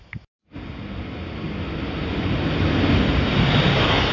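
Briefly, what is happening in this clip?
JR East E2 series Shinkansen train running through the station at speed without stopping.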